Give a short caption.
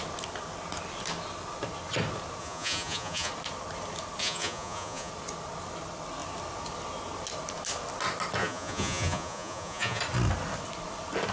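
K'nex plastic rods and connectors clicking and snapping together as they are handled and fitted, in scattered sharp clicks at irregular intervals with short quiet stretches between.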